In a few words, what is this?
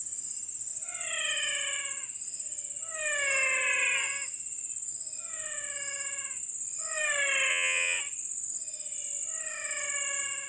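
animal call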